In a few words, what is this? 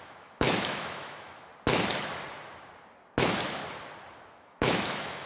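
pistol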